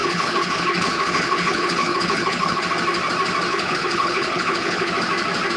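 Crossley OE1 single-cylinder oil engine running steadily, with a constant high tone through its running noise.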